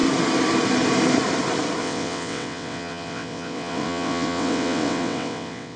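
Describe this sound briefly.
Jeep Cherokee XJ engine revving as the jeep ploughs through a deep mud hole, with tyres churning and splashing mud.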